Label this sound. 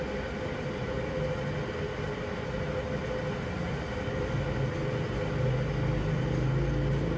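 machine hum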